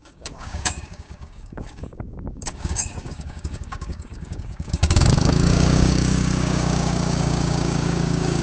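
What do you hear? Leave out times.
Honda GX140 four-stroke single-cylinder engine on a snowblower being pull-started by its recoil cord.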